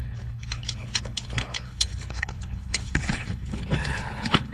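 Scattered light metallic clicks and clinks of a metal wiring-harness bracket being worked up off the fuel-rail studs on a Ford 460 V8's intake, where it catches on the wiring harness.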